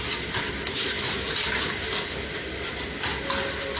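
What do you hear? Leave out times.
Hands rubbing a raw, spice-coated chicken breast around a stainless steel plate: soft wet rubbing with scattered light clicks and taps on the metal plate.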